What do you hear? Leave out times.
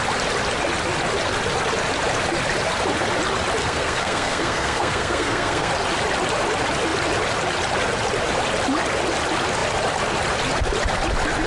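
Small, shallow mountain river rushing steadily over stones close to the microphone.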